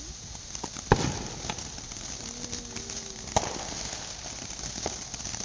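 Ground fountain firework spraying sparks, a steady hiss with scattered crackling. Two sharp bangs stand out, about half a second in and again about halfway through.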